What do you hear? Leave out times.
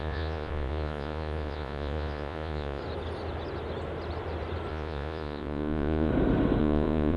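Trains passing on a main line.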